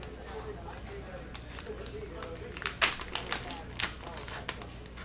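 A foil trading-card pack being torn open and handled, with a quick run of crinkles and sharp clicks about two and a half seconds in.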